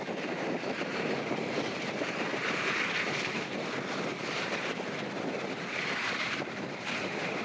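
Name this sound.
turboprop engine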